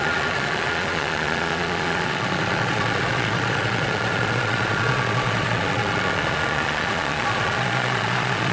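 Steady hum of industrial machinery running, a low drone with a few steady higher whining tones over it. The lowest part of the drone drops away near the end.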